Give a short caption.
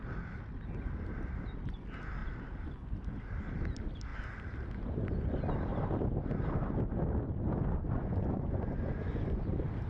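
Strong, gusting wind buffeting the microphone: a loud rumble that swells and eases in gusts.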